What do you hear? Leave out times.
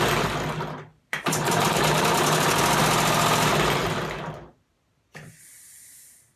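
Home-built three-cylinder compressed-air motor running with a rapid stream of air-exhaust pulses.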